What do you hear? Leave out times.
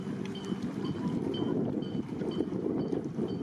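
Wind buffeting the microphone in uneven gusts.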